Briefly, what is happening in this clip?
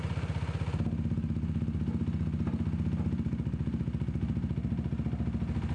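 KTM 250 Duke's single-cylinder engine running without its stock silencer fitted, loud and raw from the open pipe, with the engine speed stepping up and back a few times.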